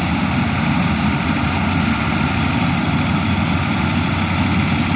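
Malkeet combine harvester running steadily as it cuts standing paddy; a constant low hum with no change in level.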